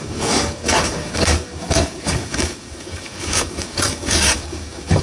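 Wood fire crackling in a wood-fired pizza oven: scattered, irregular sharp snaps and pops, about a dozen, with the loudest around a second and a half and two seconds in.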